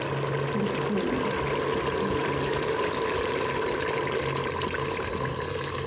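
Water pouring in a steady stream into a steel pot of chicken and tinda curry.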